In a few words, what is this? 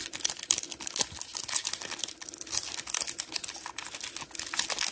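foil wrapper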